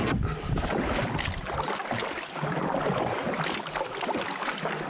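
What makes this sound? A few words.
kayak paddle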